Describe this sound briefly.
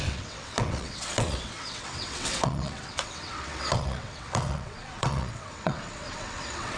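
Heavy cleaver chopping goat meat on a round wooden block.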